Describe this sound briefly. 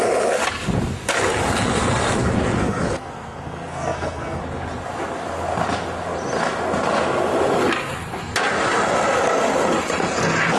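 Skateboard wheels rolling over concrete and asphalt, with sharp clacks from the board several times as tricks pop and land.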